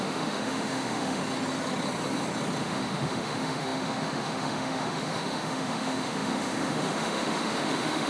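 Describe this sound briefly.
Mack RD688S semi truck's diesel engine idling steadily.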